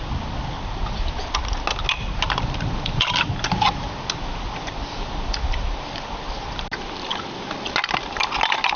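Snail shells clicking and knocking against one another and against bamboo picks as the meat is pried out. The sharp clicks come in two clusters, about one and a half seconds in and again near the end.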